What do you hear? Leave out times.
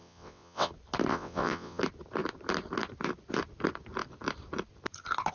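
Close-miked crunching and chewing of bites of white chalk: a dense run of sharp crunches in clusters, with short pauses between bites.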